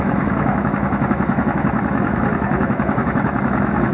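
Old two-cylinder John Deere tractor engines running hard as they pull a weight sled, with a steady, fast exhaust beat.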